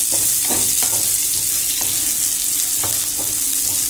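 Cabbage and carrot strips sizzling in hot oil in a pan while a spatula stirs them, its strokes scraping against the pan every half second or so.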